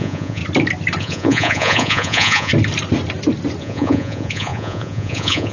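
Water splashing and sloshing in a shallow plastic tub as hands move live groupers into a plastic basket, with irregular short splashes and drips. The strongest splashes come about one and a half and two and a half seconds in.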